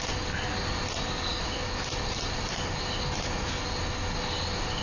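Computer mouse clicking: about six sharp clicks over three and a half seconds, several of them quick press-and-release pairs.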